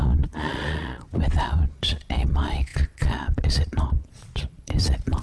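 A woman's breathy whispering very close to a microphone, her breath puffs carrying heavy low rumble onto the capsule.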